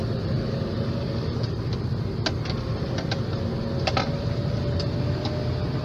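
Car driving, heard from inside the cabin: a steady low engine and road noise, with a scattering of light clicks and ticks in the middle.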